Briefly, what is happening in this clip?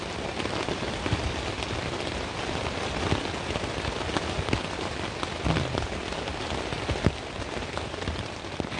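Heavy rain beating on a Naturehike Opalus 2 tent's fly, heard from inside the tent: a steady dense patter with many sharp individual drop hits.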